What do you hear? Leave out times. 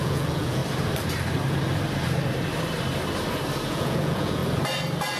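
Steady roadside traffic din with a low engine hum.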